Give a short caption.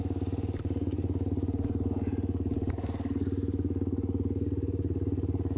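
Kawasaki KFX450R quad's single-cylinder four-stroke engine running steadily at low revs.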